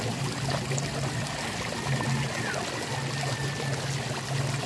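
Steady splashing and trickling of water falling into a koi pond.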